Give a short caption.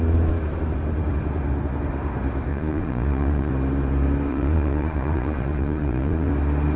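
Suzuki GSR750's inline-four engine through a Fuel stainless MicroMini aftermarket exhaust with its dB-killer fitted, running at a steady low town speed.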